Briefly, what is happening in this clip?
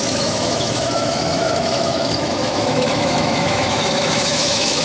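Steady rushing of a stall's gas burner under a steel frying pan of hot oil.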